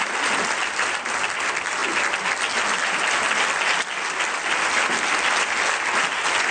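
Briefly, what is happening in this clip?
Audience applauding: a steady, sustained round of clapping.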